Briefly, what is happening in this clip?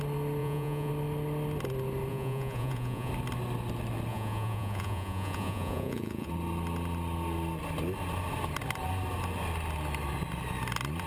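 BMW K1300R's inline-four engine heard from the rider's seat.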